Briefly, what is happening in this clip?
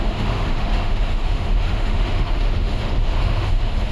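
Engine and road noise of a moving Hanif Enterprise long-distance coach, heard from inside the cabin as a loud, steady rumble.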